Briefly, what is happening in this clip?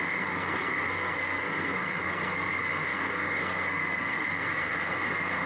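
Truck-mounted borewell drilling rig running steadily, its engine and machinery giving a continuous loud noise with a high steady whine on top.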